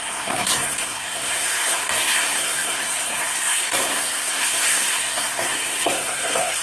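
Chopped vegetables sizzling in hot oil in a stainless-steel kadhai as they are stir-fried with a perforated metal spoon. The spoon scrapes and clinks against the pan now and then.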